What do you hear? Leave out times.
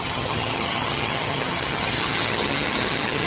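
Sea surf at a rising tide: waves breaking and washing in close, a steady rushing that swells and ebbs.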